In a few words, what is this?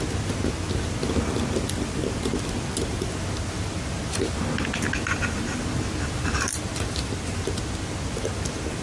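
tweezers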